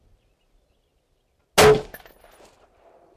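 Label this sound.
rifle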